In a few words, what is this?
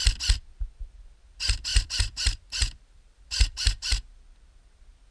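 airsoft gun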